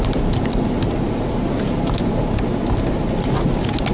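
Low, steady rumble inside a car cabin, with a scattering of light, irregular clicks and ticks, several bunched together near the end.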